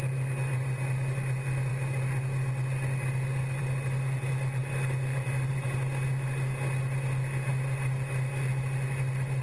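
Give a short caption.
Wakesurf boat's engine running steadily under way, a constant low drone, with the rush of churning wake water.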